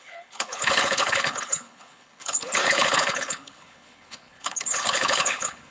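Castelgarden lawn mower's four-stroke engine being pull-started three times, about two seconds apart, each pull turning it over for about a second without it catching. The engine has stood unused for years.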